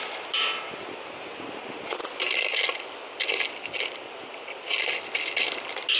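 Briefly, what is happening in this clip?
Red-winged blackbird pecking and rummaging through sunflower seeds and peanut shells on a wooden feeder board close to the microphone: three clusters of sharp clicks, cracks and rattles.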